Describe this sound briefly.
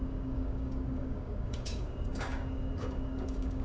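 Steady low machinery hum with a constant tone, overlaid by a few short clicks and rustles of gloved hands handling wires and wire strippers at an electrical panel.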